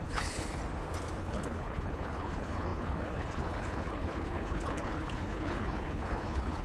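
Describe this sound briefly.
Steady low outdoor rumble.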